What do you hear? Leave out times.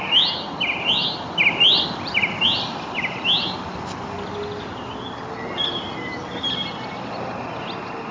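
Songbirds singing: scattered short high chirps.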